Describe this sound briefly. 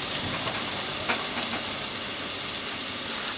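Cubes of pork belly sizzling in a hot non-stick frying pan.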